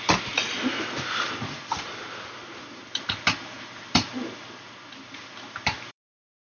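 Scattered clicks of a computer keyboard and mouse, about eight sharp clicks at uneven spacing over faint room hiss, then the sound cuts to dead silence near the end.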